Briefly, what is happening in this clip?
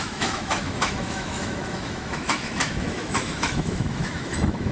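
A train running past with a steady rumble.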